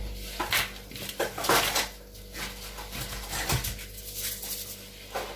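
Potting soil being scooped by hand from a plastic bowl and dropped into a plastic flower pot: rustling with a few short knocks and patters, most of them in the first two seconds.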